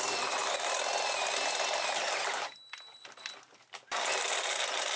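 Pneumatic air drill running a step bit through the school bus's sheet metal, in two runs: a loud stretch of about three seconds, a short pause, then a second run near the end.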